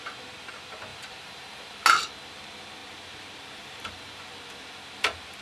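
Hard metal clinks as the printer's linear rail and its rail clips are handled and set in place: a few faint ticks, one loud clink about two seconds in with a brief ring, and a sharp click near the end.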